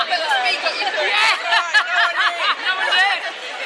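Voices talking over one another and laughing, with crowd chatter behind them.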